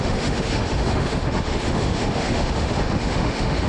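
Humsafar Express passenger train running, heard from an open door or window: wind rushing over the microphone over the steady rumble of the coaches on the track.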